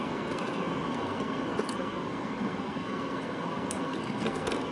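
Steady whirring of a food dehydrator's fan, with a few faint light clicks in the second half.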